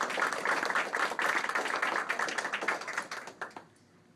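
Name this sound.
applause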